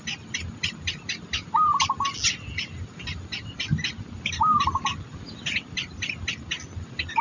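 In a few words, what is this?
bird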